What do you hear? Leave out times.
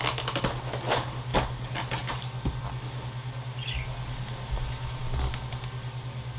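A steady low hum, with scattered clicks, light knocks and short rustles of parts being handled.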